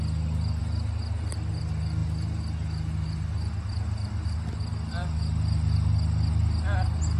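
Crickets chirping in an even rhythm, about three chirps a second, over a steady low hum. Two brief higher calls come in past the middle.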